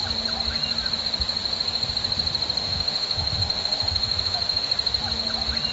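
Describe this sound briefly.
Bush ambience: an insect trilling continuously, a steady high-pitched, rapidly pulsing drone, with a few faint distant bird calls.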